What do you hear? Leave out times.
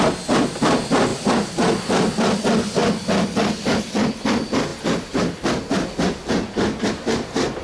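Steam locomotive A 428, a 1909 engine, working hard upgrade.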